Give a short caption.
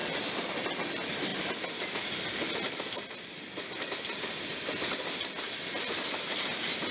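Freight train cars (tank cars, boxcars and covered hoppers) rolling past close by: a steady, loud rumble of steel wheels on rail with clicking over the rail joints.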